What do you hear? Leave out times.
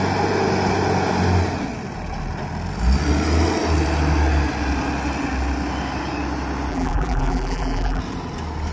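Caterpillar wheel loader's diesel engine running loud as it scoops and dumps sand. The engine works harder, rising and falling.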